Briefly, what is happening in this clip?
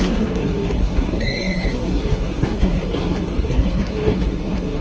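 Steady engine and road rumble heard from inside a moving car's cabin on a highway.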